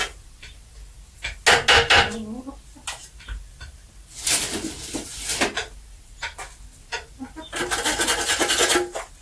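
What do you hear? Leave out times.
Bantam hen in a nest box of grass and hay.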